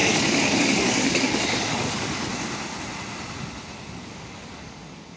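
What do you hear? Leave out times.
Passenger train hauled by a diesel locomotive passing close by at speed: the locomotive's engine drone swells as it approaches.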